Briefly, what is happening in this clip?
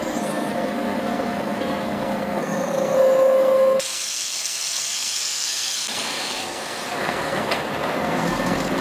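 Inside a 1996 Scania CN113ALB city bus moving slowly in traffic: the diesel engine and drivetrain run steadily with a faint whine.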